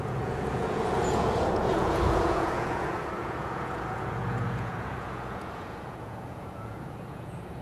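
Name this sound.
warning siren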